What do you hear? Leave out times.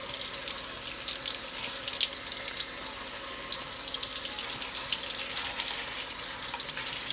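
Water from a pull-down kitchen faucet running steadily, splashing over strawberries in a plastic colander.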